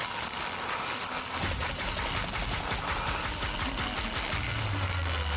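Small handheld rotary grinder running at high speed with a high-pitched whine, its burr rasping unevenly as it grinds the aluminium port of a Yamaha Jupiter Z cylinder head during porting. A low steady hum comes in near the end.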